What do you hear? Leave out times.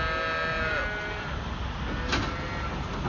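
Cattle mooing inside an aluminium livestock trailer.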